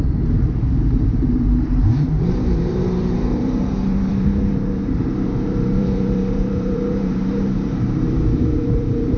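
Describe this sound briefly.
Datsun 280Z straight-six engine and exhaust while driving, mostly holding steady cruising revs.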